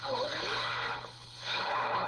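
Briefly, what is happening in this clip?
Breathy hiss swelling in several waves over a steady low hum.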